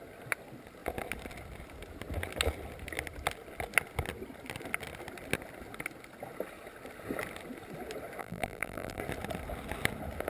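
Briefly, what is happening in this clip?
Underwater ambience: an uneven, swelling wash of water movement with many scattered sharp clicks and crackles throughout.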